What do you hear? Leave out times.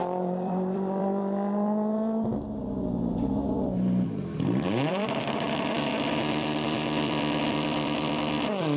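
Ford Fiesta R5 rally cars' turbocharged 1.6-litre four-cylinder engines running hard, revving up and falling back again and again through gear changes.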